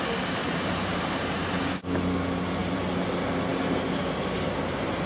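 Floatplane engine running steadily at high power on its takeoff run across the water, a constant drone with a low hum. There is a short break about one and a half seconds in.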